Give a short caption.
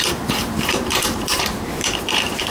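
Hand socket wrench on an extension bar working a main bearing cap bolt on an engine block.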